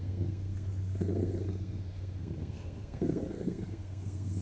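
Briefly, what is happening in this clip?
A long-haired tuxedo cat purring loudly while being stroked on a lap.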